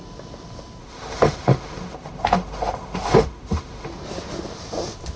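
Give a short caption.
Trading card packs and cards being handled: a handful of sharp clicks and taps.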